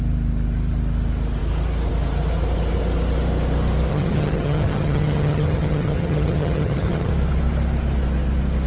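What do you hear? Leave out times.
Side-by-side UTV engine running steadily as it drives along a trail.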